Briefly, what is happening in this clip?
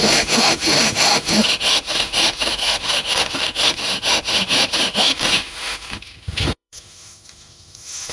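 Bow saw cutting through a dead hardwood log with rapid, even back-and-forth strokes.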